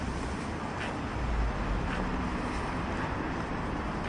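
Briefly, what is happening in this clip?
Steady city-street traffic noise heard while walking.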